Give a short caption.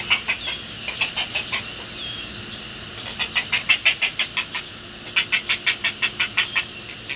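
Great blue heron nestlings giving rapid, chattering begging calls.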